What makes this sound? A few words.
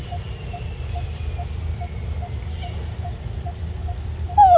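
monkey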